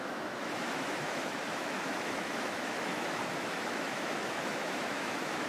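The Nantahala River running shallow over rocks and riffles: a steady rushing of water, a little hissier from about a second in.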